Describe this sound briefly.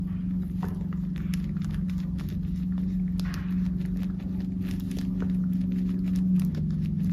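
A dog chewing and tearing at something crinkly: many small crackles and crunches, over a steady low hum.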